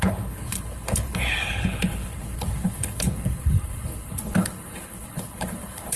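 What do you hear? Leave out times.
Nut driver turning a screw on the condenser's capacitor bracket to free the failed run capacitor for replacement: irregular small metallic clicks and ticks.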